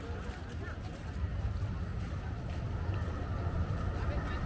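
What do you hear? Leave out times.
Electric city tram passing at street level.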